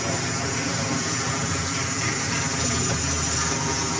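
A vehicle engine idling steadily at an even speed.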